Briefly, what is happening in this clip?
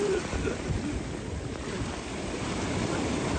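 Sea waves washing onto the beach, with wind rumbling on the microphone.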